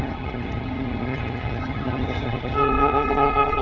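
Horn of the Vande Bharat Express sounding, starting about two-thirds of the way in as one long, steady multi-note chord over background noise.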